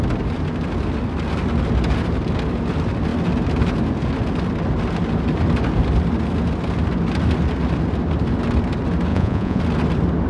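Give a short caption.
A car driving in the rain: a steady low rumble of road and engine under the hiss of rain.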